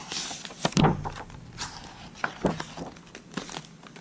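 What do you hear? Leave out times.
A page of a hardcover picture book being turned by hand.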